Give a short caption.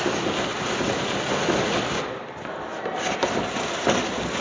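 Hand-cranked cardboard automaton: the crank and cams turning inside the cardboard box, a steady scraping rattle with small clicks as the figures on sticks move up and down.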